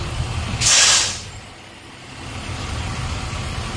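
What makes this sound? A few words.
compressed air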